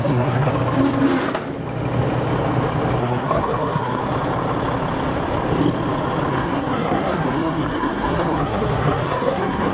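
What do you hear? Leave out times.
Heavy lorry diesel engines running steadily as classic tractor units, among them a Foden and an ERF, drive slowly past one after another.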